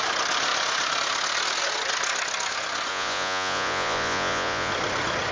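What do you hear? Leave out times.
Fiat 780 tractor's diesel engine running steadily while the tractor is driven around.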